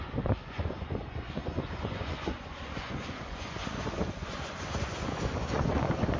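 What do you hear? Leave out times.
Jet airliner, a Boeing 737-800 on landing approach with gear down, passing low overhead.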